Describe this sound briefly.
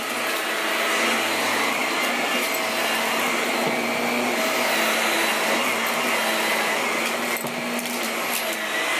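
Upright vacuum cleaner switched on.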